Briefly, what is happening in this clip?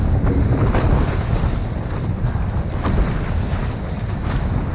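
Steady wind buffeting a board-mounted action camera's microphone as a windsurf board sails through choppy water, with water rushing along the hull and a few light slaps of chop.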